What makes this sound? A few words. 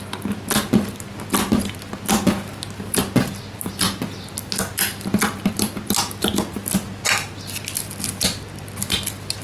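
slime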